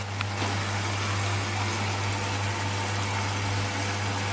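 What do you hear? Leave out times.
Eudora Luftikus 455S washer-dryer running: a steady low hum under an even hiss, with a click or two.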